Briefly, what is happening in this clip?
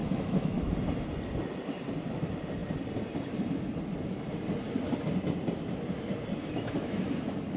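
Freight train rolling past close by, its wheels clattering steadily over the rails.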